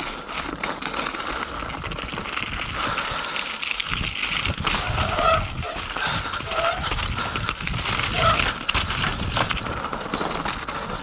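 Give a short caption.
Mountain bike clattering and rattling down a trail, its tyres running over wooden boardwalk slats and roots with a steady low rumble and many quick knocks.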